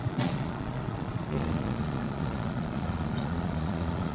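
Farm tractor's diesel engine running at low revs as it tows a heavy float trailer past, with a single sharp knock a little under half a second in.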